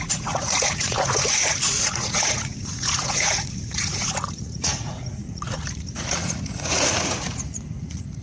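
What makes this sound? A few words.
water splashing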